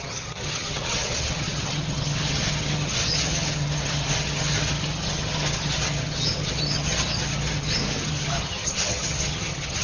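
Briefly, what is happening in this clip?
Outdoor ambience under a steady low hum, with soft rustles and a few clicks from gloved hands handling boiled chicken legs in a plastic basket.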